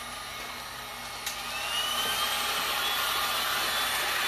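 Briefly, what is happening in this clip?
Handheld electric heat gun blowing steadily while it shrinks a plastic shrink-wrap sleeve onto a dog bowl, with many sharp crackles over the first two-thirds.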